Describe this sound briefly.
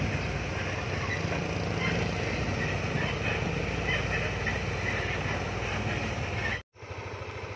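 Heavy truck's diesel engine running at low speed over a rough road, with rattling.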